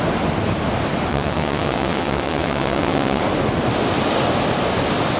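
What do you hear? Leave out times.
Ocean surf washing steadily onto the beach, swelling and easing in gentle waves, with wind on the microphone.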